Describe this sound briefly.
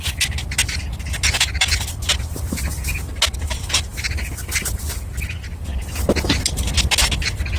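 Irregular clicks, taps and short scrapes of steel pipe frame parts and their joint fittings being handled and fitted together by hand, with a low steady hum underneath.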